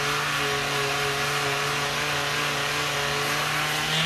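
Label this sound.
sander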